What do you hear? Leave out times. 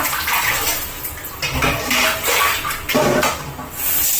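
Hands swishing kale leaves around in a stainless steel bowl, with irregular splashes and knocks.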